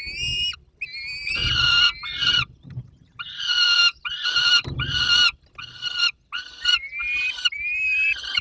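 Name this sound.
peregrine falcon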